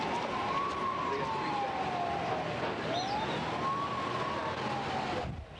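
Siren wailing: its pitch rises quickly and falls slowly, about two full cycles, then cuts off suddenly near the end.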